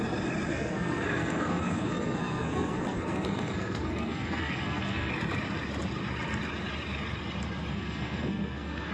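LEGO train running on plastic track: a steady whir and rattle from its electric motor and wheels, easing off slightly near the end as it moves away.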